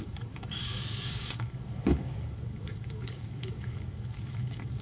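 Chalk paste being stirred in its small jar with a stick, giving faint scraping ticks. A short hiss comes a little over half a second in, and a single sharp knock about halfway through.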